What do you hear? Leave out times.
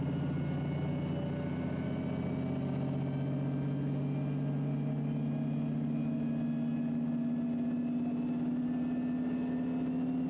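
Cummins diesel engine of a re-engined MAN 18.240LF single-deck bus pulling hard, heard from inside the saloon. Its note climbs steadily and drops sharply at each upshift of the Voith four-speed automatic gearbox.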